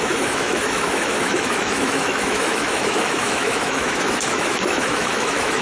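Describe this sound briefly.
A stream running steadily.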